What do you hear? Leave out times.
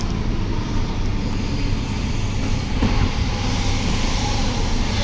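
Running noise inside a Queensland Rail SMU220 electric multiple unit under way: steady wheel-on-rail rumble and car-body noise with a faint motor tone, from a traction drive the uploader takes for a Bombardier IGBT VVVF inverter.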